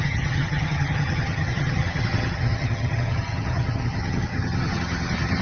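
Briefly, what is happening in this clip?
Aprilia RSV 1000's 998 cc 60° V-twin idling steadily through an Akrapovič SP Series exhaust.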